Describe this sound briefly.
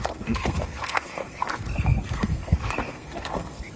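Emu chicks bathing in a shallow pond: irregular water splashes and sloshing as they wade and dip. Several short, high, falling chirps are scattered among the splashes.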